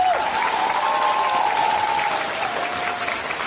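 Audience applauding: dense clapping, with a drawn-out high-pitched tone over it for the first two and a half seconds, then a shorter one.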